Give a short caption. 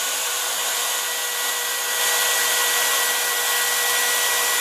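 Home-built CNC router's spindle, a handheld router motor, running at high speed with a steady whine and hiss as the bit cuts grooves into a board.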